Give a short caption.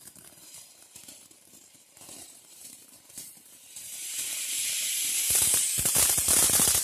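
Ground firework fountains hissing as they spray sparks.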